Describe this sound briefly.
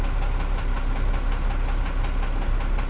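Diesel engine of a truck-mounted crane running steadily at idle, a low, even rumble with a fast regular pulse, as it holds a road roller up on its slings.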